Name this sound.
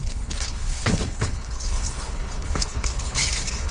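spray can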